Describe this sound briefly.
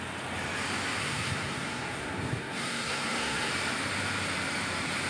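Snap-button attaching press punching metal snap fasteners into cloth.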